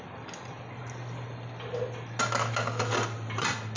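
A pressure cooker lid being fitted and closed onto the pot: a series of sharp metal clicks and knocks, with a low steady hum underneath.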